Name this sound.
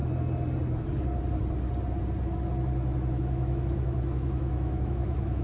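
bus engine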